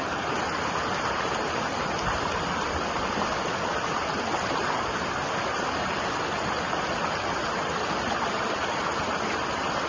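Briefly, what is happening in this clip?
Small rocky stream tumbling over stones in shallow white-water runs: a steady, even rush and splash of water.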